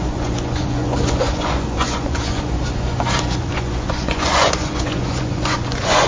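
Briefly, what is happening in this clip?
Edge trim being pressed by hand onto the edge of a roof-rack fairing: a few brief rubbing and scraping sounds as it is worked along the press fit.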